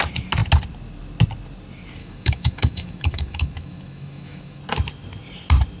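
Typing on a computer keyboard: irregular clusters of short key clicks as a command is typed, ending with one sharp, louder keystroke a little before five and a half seconds in as the Enter key runs the command.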